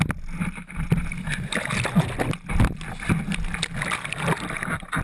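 Surf splashing and rushing over a skimboard as it rides through breaking whitewater, picked up close by a camera mounted on the board, with many sharp knocks and thumps. It starts suddenly a moment in.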